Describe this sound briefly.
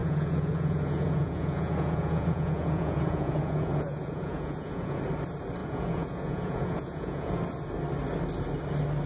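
John Deere tractor engine running steadily as the tractor drives along, heard from inside the cab.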